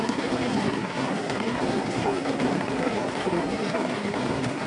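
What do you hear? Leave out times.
Heavy rain falling on a zinc sheet roof: a dense, steady patter of drops on the metal, with no thunder.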